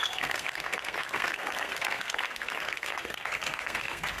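Audience applauding, a dense crackle of many hands clapping.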